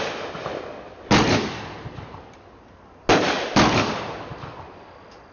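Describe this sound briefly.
A Big Fireworks 'Liquid Sunshine' 500-gram, 10-shot consumer firework cake firing.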